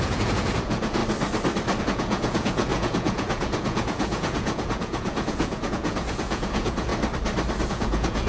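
Steam locomotive running at speed, its exhaust chuffing in a rapid, steady beat.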